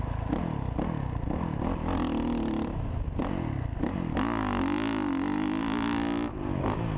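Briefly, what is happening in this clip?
Motocross dirt bike engine heard from the rider's helmet, its pitch rising and falling again and again as the throttle is opened and closed and gears are changed, with several long pulls at high revs. Wind rushes over the microphone.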